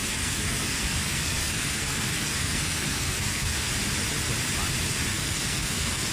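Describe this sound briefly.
Steady rushing noise of flowing stream water, with a low rumble underneath.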